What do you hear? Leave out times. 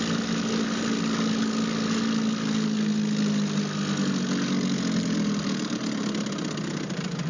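1972 Evinrude 4 hp Lightwin two-stroke twin-cylinder outboard running steadily in a test tank, on its first run in a couple of years.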